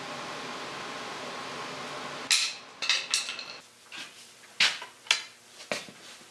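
A steady mechanical hum cuts off suddenly, then about seven sharp, ringing metal-on-metal clanks follow over the next few seconds: a steel bar striking and levering at the threaded end cap of a CAT 225 excavator's boom hydraulic cylinder as it is worked loose.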